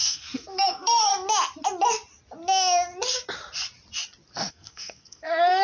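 Baby fussing and complaining in short high-pitched whiny vocal sounds, ending in a longer drawn-out whine: she wants to be picked up.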